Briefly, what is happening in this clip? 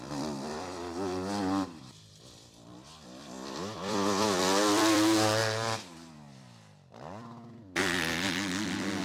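Yamaha YZ250F four-stroke single-cylinder motocross bikes revving hard through the gears as they ride past, the engine pitch climbing and dropping over and over across several passes.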